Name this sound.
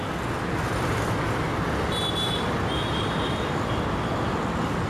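traffic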